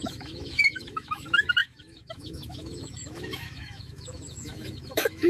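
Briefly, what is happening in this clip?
Chickens clucking in a steady low run of repeated calls.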